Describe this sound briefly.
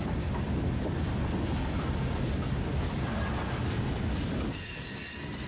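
Loaded-train coal hopper cars rolling past close by, steel wheels on rail giving a steady heavy rumble.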